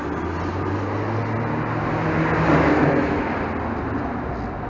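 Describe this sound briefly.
Mazda MX-5 engine under hard acceleration on a race track, with a steady rush of wind and road noise.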